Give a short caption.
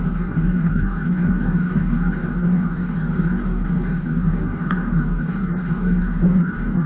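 Gyroglider moving along the ground with its rotor turning: a loud, steady drone with a constant hum and rushing noise that holds the same pitch throughout.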